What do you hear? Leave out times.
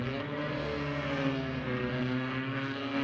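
Drag-racing sport motorcycles' engines running hard, the pitch climbing and levelling off several times as the bikes launch and pull down the strip.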